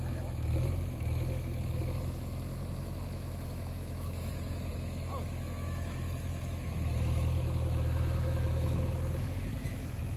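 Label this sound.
backhoe engine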